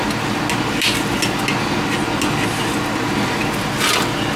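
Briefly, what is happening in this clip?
Light clicks and taps of a plastic measuring scoop and stirring stick against a plastic tub as epoxy bedding compound is scooped out.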